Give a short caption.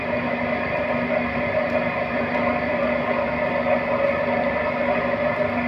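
Electric potter's wheel running at a steady speed, its motor giving an even hum with a few fixed tones while wet clay is thrown on it.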